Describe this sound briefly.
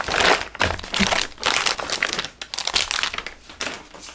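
Plastic food packaging crinkling and tearing as a kimbap package is ripped open and emptied.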